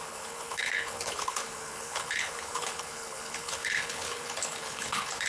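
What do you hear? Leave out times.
Lego Great Ball Contraption rocking-platform module running.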